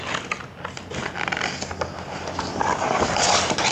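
Paper pages of a picture book being turned and smoothed down: a dry rustling and crackling, loudest near the end.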